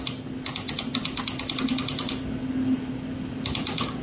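Typing on a computer keyboard, faint: a quick even run of key clicks, about ten a second for over a second and a half, with a few more clicks at the start and near the end.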